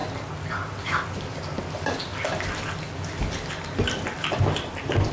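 Domestic cat eating half-raw chicken from a stainless-steel bowl: irregular wet chewing, licking and smacking clicks, with a couple of soft low thumps near the end.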